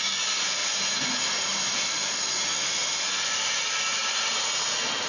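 Steady hissing noise with a faint low hum beneath it, and a brief click near the end.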